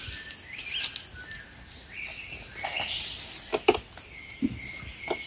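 Outdoor ambience: a steady high insect buzz with birds calling. A handful of sharp clicks come in the second half.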